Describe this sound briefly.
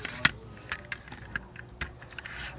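Handling noise from a small diecast model fire engine: irregular sharp clicks and light rattles of its metal and plastic parts as the ladder is moved and the truck is turned over in the hand, with a few louder clicks among them.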